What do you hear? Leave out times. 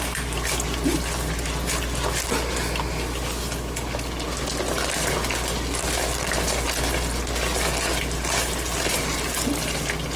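Wire whisk stirring gravy in a pan: irregular light clicks and scrapes of the whisk against the pan, over a faint steady low hum.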